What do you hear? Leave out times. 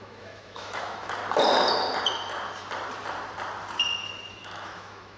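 Table tennis ball clicking back and forth off the bats and the table in a rally.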